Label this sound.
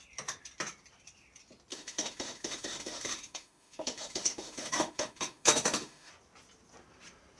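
wood abrading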